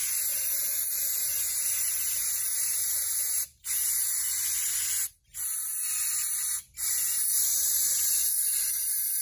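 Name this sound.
spray can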